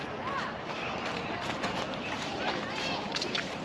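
Indistinct distant voices of people at a playground, with a few footsteps on a path in the second half.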